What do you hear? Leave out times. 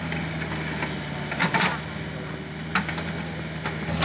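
Komatsu mini excavator's diesel engine running steadily, rising and falling a little as the machine travels on its crawler tracks.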